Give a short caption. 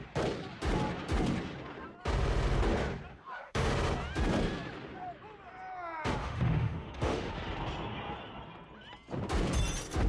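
Movie gunfight: repeated gunshots and two long bursts of automatic fire.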